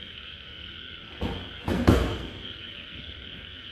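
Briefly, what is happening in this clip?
Boxing gloves landing punches in sparring: a handful of short sharp thuds.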